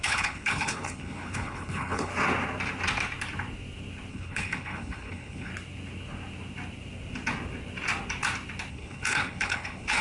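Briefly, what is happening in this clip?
Irregular small clicks and light rattles of a snare drum's plastic snare strap and metal strainer parts being handled as the strap is threaded through the strainer.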